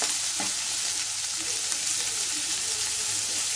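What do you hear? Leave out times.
Chopped onions sizzling in hot oil in a wok as they are stirred with a wooden spatula. The sizzle holds steady.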